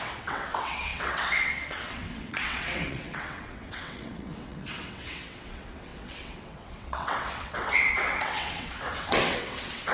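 Table tennis rally: the celluloid ball ticking back and forth off the bats and the table in an uneven run of sharp clicks.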